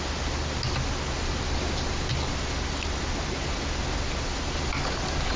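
A few scattered, sharp clicks of a computer mouse and keyboard, over a faint low hum.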